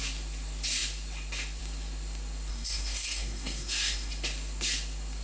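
Short clicks and light metallic clinks of small parts being handled inside a 3D printer's build chamber, about one a second, the sharpest about two and a half seconds in with a brief ring. A steady low hum runs underneath.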